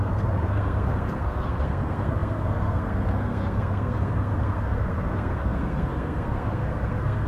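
Steady low rumble of a diesel-hauled commuter train approaching from a distance, with faint bird chirps over it.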